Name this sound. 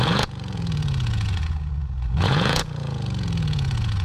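car exhaust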